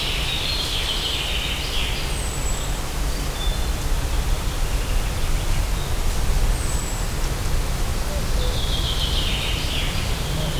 Birds, mouses walking.
MixPre2 with Lom Uši Pro, AB 50cm.